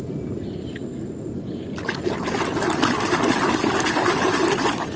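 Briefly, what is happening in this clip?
Water sloshing and dribbling as a hand stirs in a plastic tub of water and lifts wet toy cars out.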